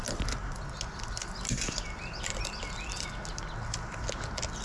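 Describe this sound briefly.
Garden shears snipping through the tough, armoured scales of a longnose gar: a series of sharp snips at uneven intervals.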